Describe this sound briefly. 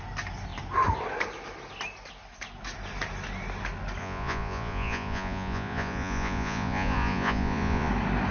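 A low rumble with scattered small clicks.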